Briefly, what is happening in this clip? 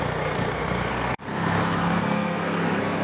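Engine of a wheeled skid-steer all-terrain vehicle running steadily as it drives.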